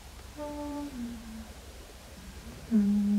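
A woman humming with her mouth closed: a short note that slides down in pitch about half a second in, then a louder, steady held note near the end.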